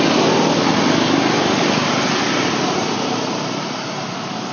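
A passing motor vehicle: steady engine and road noise, loudest at the start and fading away over the next few seconds.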